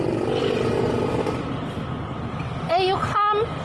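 An engine running steadily that fades away about halfway through, followed by two short spoken exclamations near the end.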